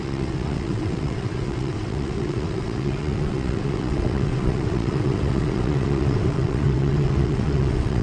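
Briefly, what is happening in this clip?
Steady low rumble inside the cabin of a Boeing 747-400 on the ground, its four engines running at low power.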